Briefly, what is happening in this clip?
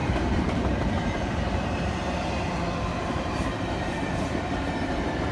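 Double-stack intermodal train's container flatcars rolling past: a steady rumble of steel wheels on the rails with scattered clicks over rail joints.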